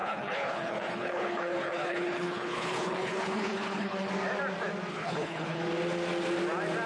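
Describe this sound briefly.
A field of IMCA sport compact race cars, small four-cylinder engines, racing around a dirt oval. Several engines are heard at once, their pitches rising and falling as drivers get on and off the throttle and the cars pass.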